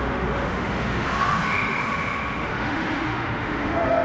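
Steady ice rink noise during a hockey game: skates on the ice and the arena's background hum, with no distinct impact.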